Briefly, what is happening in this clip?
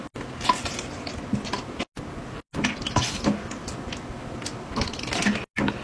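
Liquid cleaners being poured and squeezed from plastic bottles into the water of a toilet bowl, splashing and gurgling.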